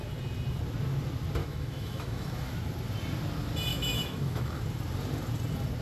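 Street traffic with a steady low rumble and a short car horn toot about three and a half seconds in.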